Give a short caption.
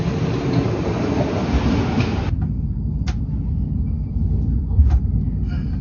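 Deutsche Bahn ICE train pulling into a station platform, a steady rush and rumble of noise.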